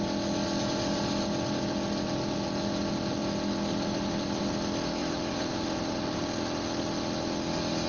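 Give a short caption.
Engine of a truck-mounted boom lift running steadily, driving the hydraulics that move the raised bucket.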